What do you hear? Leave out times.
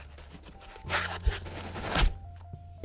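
Packaging being handled during unboxing.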